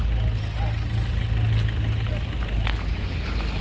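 A steady low engine drone runs throughout, with faint voices in the background and a brief click near the end.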